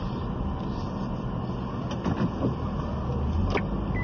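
Car engine and road noise heard from inside the cabin as the car maneuvers at low speed, a steady low rumble with a couple of faint clicks. A beeping tone starts right at the end.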